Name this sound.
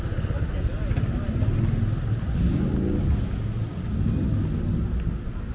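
traffic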